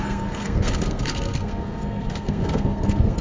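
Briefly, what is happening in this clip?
Ride in a moving open vehicle: a steady engine or motor hum under road rumble.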